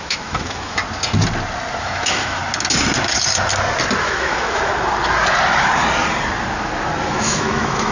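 A string of sharp clicks and knocks, densest about three seconds in, then a passing car whose road noise swells and fades midway. Near the end comes a short held tone that drops off at its end.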